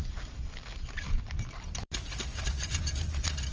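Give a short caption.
Steel cleaver scraping the scales off a large fish.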